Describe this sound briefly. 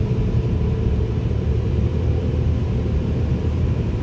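Inside a New Flyer D35LFR diesel city bus on the move: steady low engine and road rumble.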